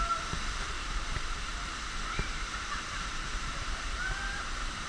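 Small waterfall pouring into a rock pool: a steady rush of falling water, with faint distant voices calling a couple of times.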